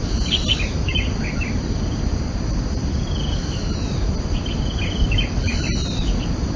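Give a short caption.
Forest soundscape: a steady high-pitched insect drone.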